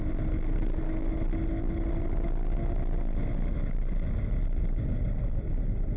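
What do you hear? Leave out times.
Porsche 911 GT3's flat-six engine pulling hard in third gear at full throttle, revs climbing steadily to about 6,300 rpm.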